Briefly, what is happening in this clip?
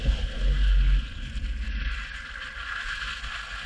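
Land Rover Freelander 2 driving slowly over rough dirt and mud tracks on General Grabber AT3 all-terrain tyres: a steady low wind rumble on the body-mounted microphone over tyre and track noise, with a few knocks as the wheel goes over bumps.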